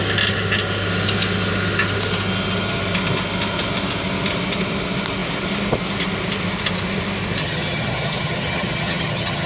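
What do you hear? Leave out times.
Kubota M7171 tractor's 6.1-litre diesel engine running steadily under load as it pulls a Kverneland reversible plough through the soil.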